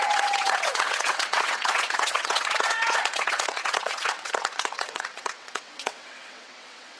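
Crowd applauding, with voices whooping near the start and again about two and a half seconds in. The clapping thins out and stops about six seconds in.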